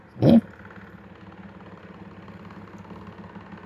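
A single short vocal sound from a person, about half a second in, such as a brief grunt or throat noise, followed by faint steady room hum.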